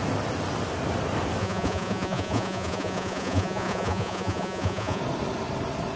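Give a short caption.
Steady, even roar of a flatbed flight-line utility truck's engine running, blended with the constant noise of the airfield apron.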